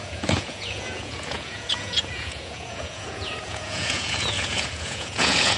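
A fish dropped into a plastic crate with one sharp knock about half a second in, followed by a few light clicks and the rustle of water hyacinth leaves underfoot, with a louder rustling burst near the end.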